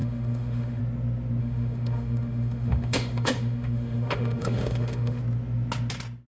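A steady low mechanical hum, with a few sharp clicks and clanks of hand tools about two and a half seconds in and again near the end; the sound then cuts off abruptly.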